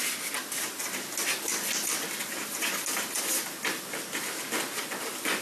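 Sheets of paper rustling and crackling under a cat's paws as it bats at them, in irregular faint rustles with a sharper crackle near the end.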